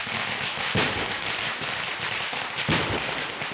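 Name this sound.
firecrackers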